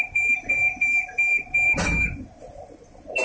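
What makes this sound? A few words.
washing machine beeper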